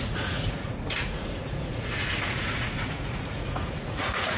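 A hand rubbing over the back of a sheet of paper pressed onto a gel printing plate, a soft hissing swish, to take up the paint. A single click comes about a second in. Near the end the paper is peeled off the plate with a short, louder rustle.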